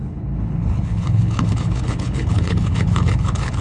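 A knife blade sawing back and forth through thick natural-fibre rope on a wooden board, a rapid run of fibrous scraping strokes that starts about a second in. The blade is slow to bite, which the users put down to a thick grind.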